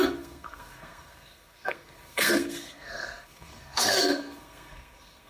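A young child coughing three times, short and loud, into her fist.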